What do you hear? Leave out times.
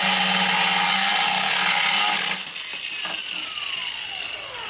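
Angle grinder with a cutoff wheel cutting through a metal shifter rod, a loud, steady whine with grinding noise.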